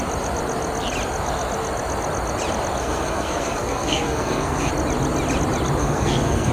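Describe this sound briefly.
Jet airliner engines.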